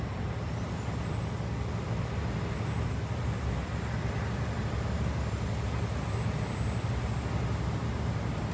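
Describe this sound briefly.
Scania V8 diesel truck engine running on the road, a steady low drone over tyre and road noise.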